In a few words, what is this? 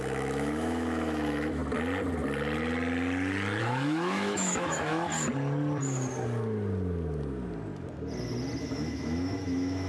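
off-road vehicle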